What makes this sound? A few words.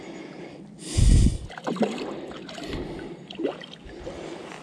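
breathing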